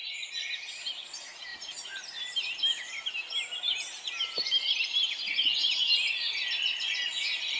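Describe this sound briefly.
A chorus of many small birds chirping and twittering at once, a dense overlapping stream of short, high chirps.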